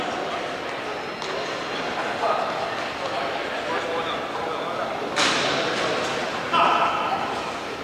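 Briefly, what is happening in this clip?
Indistinct chatter of several people echoing in a large sports hall.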